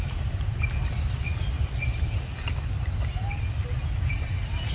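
Outdoor ambience: a steady low rumble, with a short high chirp repeating about every three-quarters of a second.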